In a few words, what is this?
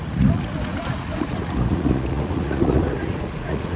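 waves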